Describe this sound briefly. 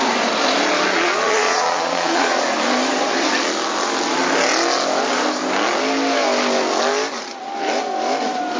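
Winged sprint cars racing round an oval, their engines revving up and down in pitch as they accelerate and lift through the bends and pass.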